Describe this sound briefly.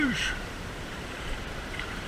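Shallow, clear river flowing over gravel: a steady wash of water, with a low rumble of wind on the microphone.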